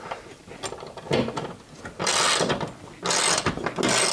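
Socket ratchet tightening the mounting bolts of a steel TV wall-mount bracket into the wall, with a sharp click at the start and a knock about a second in, then, from about two seconds in, three strokes of rapid pawl clicking, each about half a second long. The bolt is being driven home.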